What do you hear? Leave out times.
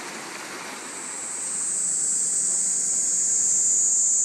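Muddy floodwater rushing after record heavy rain.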